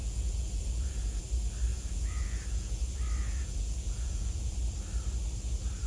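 A crow cawing about seven times in a row, the middle calls loudest, over a steady low rumble.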